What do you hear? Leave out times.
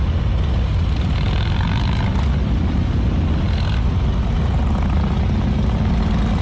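Group of cruiser motorcycles riding along the road, heard from a bike-mounted camera.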